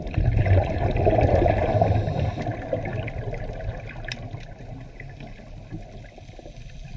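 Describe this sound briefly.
Scuba diver's exhaled breath bubbling out of the regulator, heard underwater.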